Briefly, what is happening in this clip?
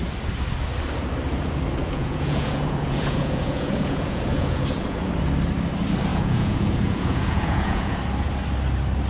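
A boat on its trailer being towed over rough dirt road: a steady low rumble of the tow car and rolling trailer, with wind buffeting the microphone.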